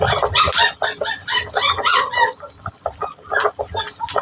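Animal calls, a quick run of short repeated calls that die away a little over halfway through, followed by a couple of sharp clicks near the end.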